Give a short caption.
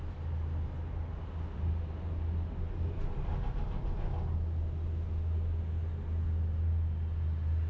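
Steady low rumble and running noise inside a moving Disney Skyliner gondola cabin as it travels along its cable.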